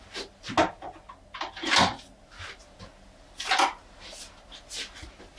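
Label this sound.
handheld vacuum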